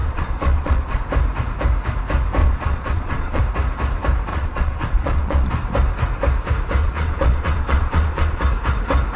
Sound effects > Other mechanisms, engines, machines
Động Cơ 7
Engine for big wood saw. Record use iPhone 7 Plus 2025.05.28 15:30
engine, gasoline, motor, piston